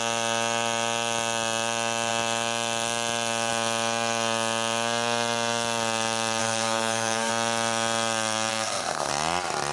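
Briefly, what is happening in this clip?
Stihl 070 two-stroke chainsaw running at full throttle while ripping a coconut log lengthwise.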